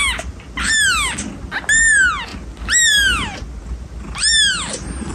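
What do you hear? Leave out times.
Very young kitten mewing over and over.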